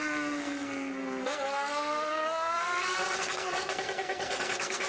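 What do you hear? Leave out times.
Yamaha XJ6 inline-four, its exhaust run with just the pipe and no silencer, very loud as the bike is ridden hard through several upshifts. The engine note climbs steeply in each gear and drops at every shift.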